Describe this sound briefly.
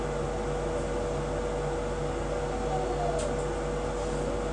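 Steady electrical hum and hiss with one constant mid-pitched tone, like a fan or appliance running.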